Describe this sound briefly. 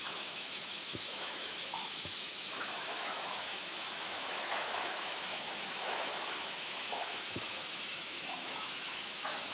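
A steady high-pitched hiss of outdoor ambience, with faint, scattered water splashes from a polar bear swimming and playing with floating toys in its pool.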